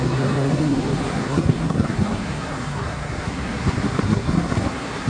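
Steady road traffic noise, with a vehicle engine's low hum that fades out about one and a half seconds in.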